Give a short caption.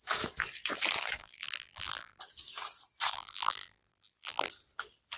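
Footsteps crunching through dry leaf litter and twigs on a forest path.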